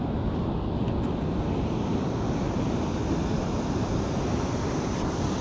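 Ocean surf breaking and washing in over the shallows, a steady rush of water, with wind buffeting the microphone.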